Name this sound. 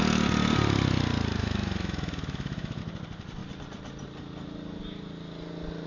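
lawn mower engine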